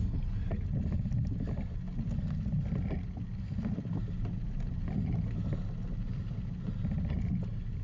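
Small inflatable boat at sea: a steady low rumble with wind on the microphone, and scattered knocks and taps against the boat.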